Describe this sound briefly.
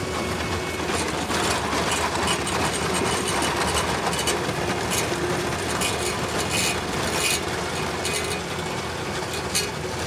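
Asphalt cold milling machine running and cutting: a steady engine drone under the dense grinding of the cutting drum.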